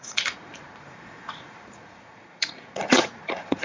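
Small plastic clicks and taps from handling a mascara tube, wand and compact mirror, with a sharper snap about three seconds in followed by a few quicker clicks.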